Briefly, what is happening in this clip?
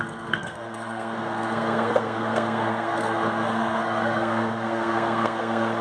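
A few light taps and knocks on a small plastic toy drum over a loud, steady mechanical hum.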